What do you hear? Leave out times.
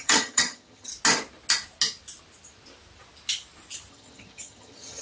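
Metal spoons and chopsticks clinking against bowls and dishes while eating.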